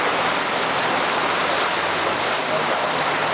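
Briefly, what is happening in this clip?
Floodwater rushing and splashing in a steady wash as a vehicle ploughs through a flooded street, with a low engine hum underneath.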